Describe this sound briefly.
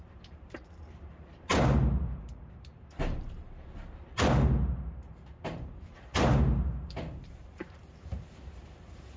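Gunshots fired slowly one at a time on an indoor range, each a sharp bang with a short echoing tail.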